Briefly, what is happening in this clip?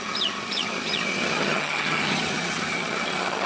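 Assorted birds chirping and calling, ending in a rapid run of short calls.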